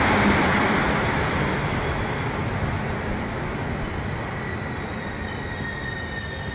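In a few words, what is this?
train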